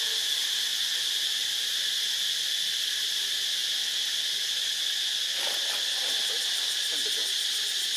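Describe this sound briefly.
Steady, high-pitched drone of an insect chorus.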